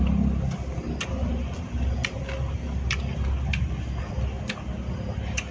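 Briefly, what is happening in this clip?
A man eating: chewing.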